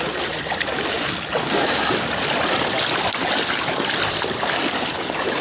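Floodwater sloshing and splashing across a flooded road, with wind buffeting the microphone.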